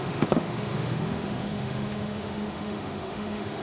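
Steady rushing noise with a low hum at a noodle stall's cooking station, with a brief clink of kitchen utensils about half a second in as the bowl is being assembled.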